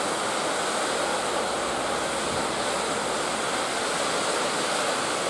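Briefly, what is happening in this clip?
Ocean surf breaking and washing steadily, with wind buffeting the microphone.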